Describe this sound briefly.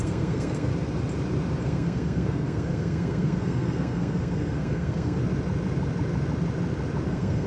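Subaru car engine running with a steady low drone, heard from inside a car's cabin.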